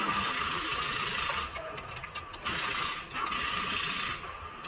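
A ratchet wrench turning a bolt on the front lower control arm (suspension arm), running in long stretches. It stops about one and a half seconds in, runs twice more, and ends in a few separate clicks near the end.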